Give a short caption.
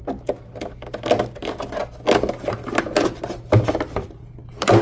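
Hard plastic gun case being handled and opened, with a run of sharp clicks and knocks.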